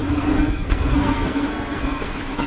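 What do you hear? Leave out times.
Mountain bike ridden over a rocky trail, heard from a body-mounted action camera: wind rumbling on the microphone under the rattle of the bike, with sharp knocks from the tyres and frame striking rock.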